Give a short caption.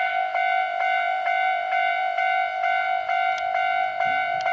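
Japanese railway level-crossing warning bell ringing in a quick, even, repeating ding.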